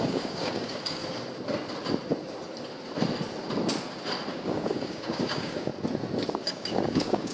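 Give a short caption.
Underground metro station noise: a steady mechanical rumble with a faint high whine, cut through by footsteps and many short clacks from the ticket gates.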